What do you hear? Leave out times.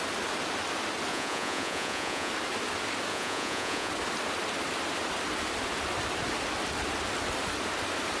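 Steady rush of water from a mountain stream and waterfalls in a rocky gorge.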